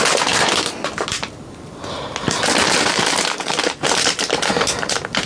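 Plastic anti-static bag around a graphics card crinkling and crackling as it is handled, with a short pause about one and a half seconds in.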